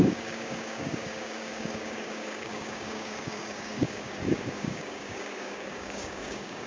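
A car driving steadily along a narrow country lane, heard from inside: even engine and road noise with a faint steady hum. There are a few loud knocks right at the start and two smaller ones a little past the middle, like the car going over bumps.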